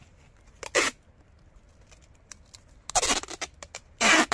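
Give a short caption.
Clear packing tape being pulled off its roll in screechy, tearing pulls, wrapped around a graft to hold the cling film in place.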